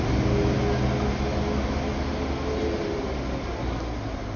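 Northern Class 195 Civity diesel multiple unit pulling away from the platform, its diesel engines giving a steady hum that slowly fades as the train moves off.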